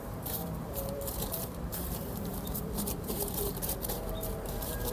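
Hands working potting soil in black plastic polybags: a run of soft, irregular crackles and rustles.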